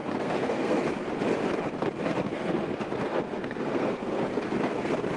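Strong wind buffeting the microphone: a loud, uneven rushing that rises and falls in gusts.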